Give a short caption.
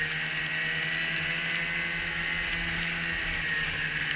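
Polaris 550 fan-cooled two-stroke twin snowmobile engine running at a steady cruise, with a high whine from the drive alongside it. The engine pitch holds level.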